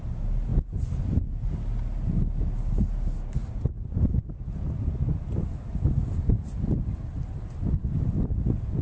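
Wind buffeting the camera's microphone: an uneven, gusting low rumble that rises and falls irregularly.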